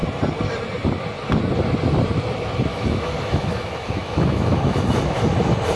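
Train running along the track, heard from inside the carriage at a barred window: a steady rumble of wheels on rail with quick uneven knocks, growing louder about four and a half seconds in.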